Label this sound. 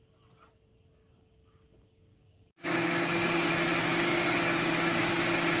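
mixer grinder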